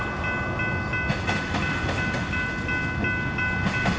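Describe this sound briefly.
A long freight train of tank cars rolls steadily past. Its steel wheels rumble and clatter over the rail joints and the diamond crossing, over a steady high-pitched tone.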